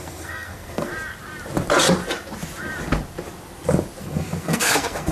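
Flaps of a large cardboard bicycle shipping box being opened and folded back, with two loud cardboard scrapes about one and a half and four and a half seconds in. Short squeaky chirps repeat in between.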